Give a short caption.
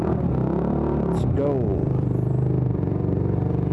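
Motorcycle engine running close by, a loud steady drone.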